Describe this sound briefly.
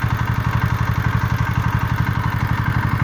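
VST 135 DI Ultra power tiller's single-cylinder diesel engine running steadily under load with a rapid, even chugging as it tills wet paddy ground.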